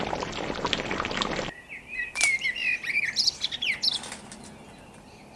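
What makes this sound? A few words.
simmering stew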